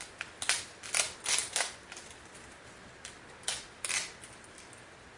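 Plastic wrapping on an LOL Surprise toy ball crinkling and crackling in short bursts as it is picked and peeled open by hand. The wrapping is stuck hard and comes away only in small crackles.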